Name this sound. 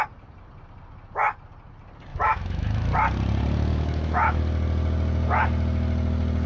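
dog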